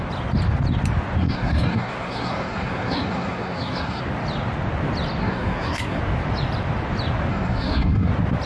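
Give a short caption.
Forest ambience.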